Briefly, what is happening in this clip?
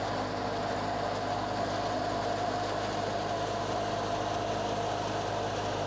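Wheat thresher machine running steadily.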